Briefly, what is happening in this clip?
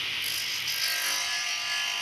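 Motor-driven bench circular saw crosscutting wooden door pieces.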